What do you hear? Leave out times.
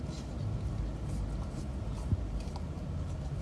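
A boxer puppy licking and lapping inside a small paper cup, with scattered small wet clicks and taps of the cup, over a steady low hum.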